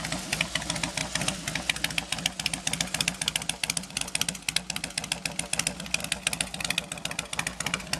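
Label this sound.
motorcycle engine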